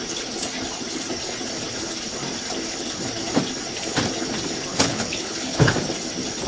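Water sloshing and pouring as a cooking pot is washed out, with a few light knocks of the pot.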